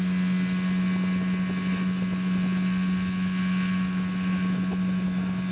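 Outboard motor of a small motorboat running steadily under way, an even, unchanging drone.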